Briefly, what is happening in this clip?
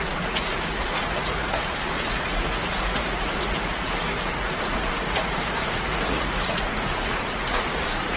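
Steady rain: an even hiss with many separate drops ticking in it, a couple of them sharper and louder.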